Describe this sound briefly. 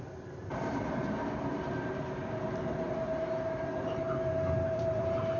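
Electric light-rail car running, heard from inside.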